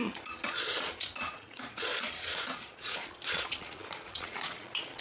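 Eating utensils clicking and scraping against bowls and plastic food containers: a run of short clicks, several with a brief high ring.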